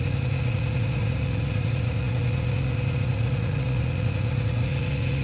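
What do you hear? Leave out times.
A motorboat's engine running steadily, heard from on board.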